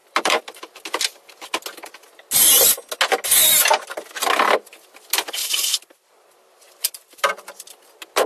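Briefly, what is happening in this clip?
Irregular knocks, clatters and scraping of hands-on framing work with wooden boards and tools.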